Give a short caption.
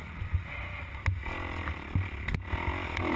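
Motocross bike engine being ridden hard, its pitch rising and falling repeatedly as the throttle is opened and shut, with many sharp knocks and rattles as the bike hits the bumps and ruts of the dirt track.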